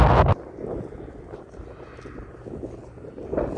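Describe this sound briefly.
Wind buffeting the microphone.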